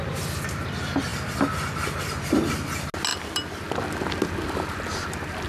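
A metal ladle clinking against a soup pot and a ceramic bowl as soup is served: a few light, separate clinks, the sharpest about four seconds in, over a steady low rumble.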